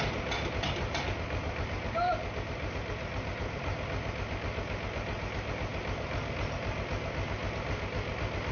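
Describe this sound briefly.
Band sawmill running steadily, its drive engine droning with a low, even throb.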